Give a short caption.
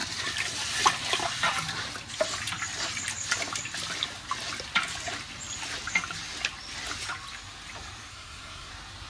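A large aluminium pot of rice boiling, bubbling and spitting, with scattered clicks and scrapes as it is stirred.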